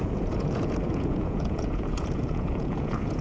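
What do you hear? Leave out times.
Riding noise from an e-mountain bike on a trail: wind rushing over the action camera's microphone and the tyres rumbling over the ground.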